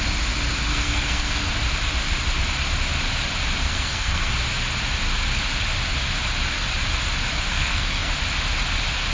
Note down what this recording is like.
Outside the airport, Fountain, Traffic Sound